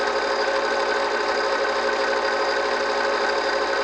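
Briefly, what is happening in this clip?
Home-movie film projector running: a steady mechanical whirr and rapid clatter that does not change.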